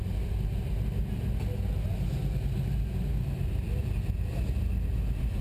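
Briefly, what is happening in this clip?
Engines of classic cars and hot rods idling and pulling slowly forward in a queue: a deep, steady low rumble.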